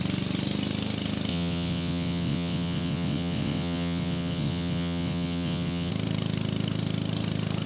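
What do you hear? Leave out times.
Engine of a narrow river longboat running steadily under way.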